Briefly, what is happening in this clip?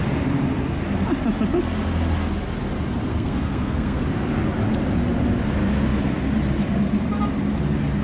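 Road traffic: a steady low engine rumble from passing vehicles that goes on throughout.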